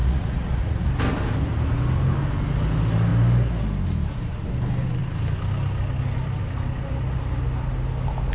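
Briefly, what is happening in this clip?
Road traffic: a steady low rumble of engines.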